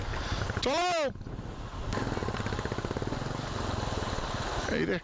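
Motorcycle engine running at low revs with a steady, rapid firing pulse, creeping through a rocky stream crossing; a man shouts once about half a second in and calls out again near the end.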